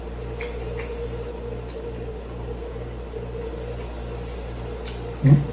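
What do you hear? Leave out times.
A man chewing a mouthful of deep-fried seafood.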